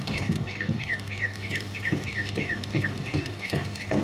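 Stick (manual arc) welding on steel rebar: the arc crackles and sizzles irregularly, with a few louder crackles near the end. A bird chirps over it, short falling chirps at about three a second.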